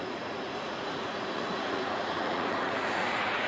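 Airbus A330-300's twin Rolls-Royce Trent 700 turbofans at takeoff thrust: a broad, steady jet noise that grows louder over the last two seconds as the airliner rotates and lifts off.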